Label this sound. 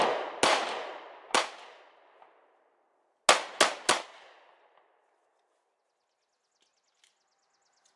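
pistol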